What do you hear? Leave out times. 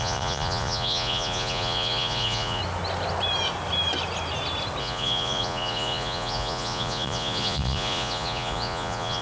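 Small songbirds chirping continuously, a stream of short, high, falling notes in quick succession, over a low steady hum.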